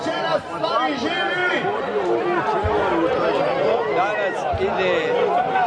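A group of men shouting and cheering together, many voices overlapping without a break.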